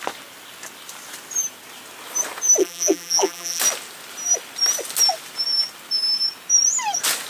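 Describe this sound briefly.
Branches and dry undergrowth crackling and twigs snapping in irregular sharp cracks as someone pushes and climbs through dense brush.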